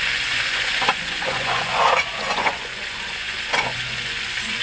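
Chicken feet sizzling as they fry in a metal wok with sautéed onion and spices. A few short knocks sound through it, the loudest about two seconds in.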